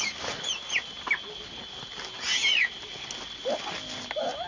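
Newborn macaque screaming: two loud, shrill screeches, just after the start and about two seconds in, with shorter squeaks between them and rising whimpering calls near the end. A steady high tone runs underneath.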